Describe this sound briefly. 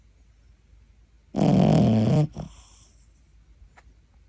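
French bulldog puppy snoring in her sleep.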